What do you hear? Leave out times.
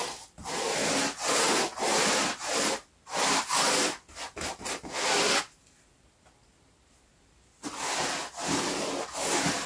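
Quick repeated scraping strokes of a hand tool against wood, in runs of several strokes separated by short pauses.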